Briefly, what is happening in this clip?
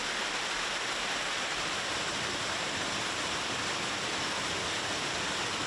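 Small rocky woodland stream running over stones.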